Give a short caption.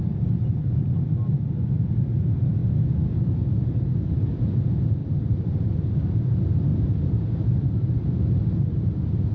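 Steady low rumble inside a Boeing 787-10's cabin during the climb after takeoff: engine and airflow noise heard from a window seat.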